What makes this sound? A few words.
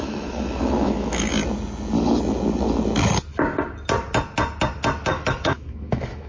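milk frother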